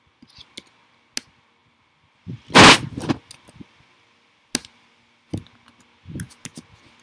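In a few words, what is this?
computer keyboard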